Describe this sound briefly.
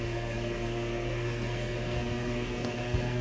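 A steady mechanical hum, like a small fan motor running.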